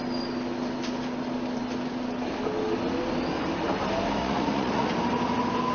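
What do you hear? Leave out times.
Interior sound of a 1996 NovaBUS RTS transit bus's Detroit Diesel Series 50 inline-four diesel and Allison V731 automatic transmission. The drivetrain whine rises as the bus pulls away and shifts up through the gears.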